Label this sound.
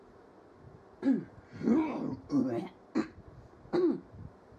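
throat clearing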